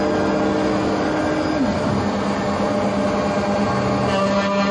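Makita RT0700C trim router on a Shapeoko 4 XL CNC spinning steadily with a 1/4" flat cutter, just switched on for the job. A second, higher tone glides down and stops about two seconds in, and a brighter, rougher noise joins about four seconds in.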